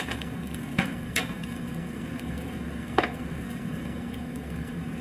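A pancake frying in oil in a non-stick frying pan, sizzling steadily, with four short taps of a spatula against the pan in the first few seconds.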